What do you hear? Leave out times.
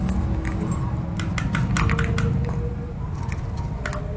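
Rose-ringed parakeet feeding from a plastic cup: irregular small clicks of its beak against the cup and the food.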